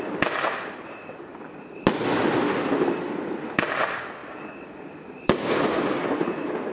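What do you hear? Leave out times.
Consumer firework cake (Pyro Diablo Noise Maker, 200-gram, 12 shots) firing shot after shot.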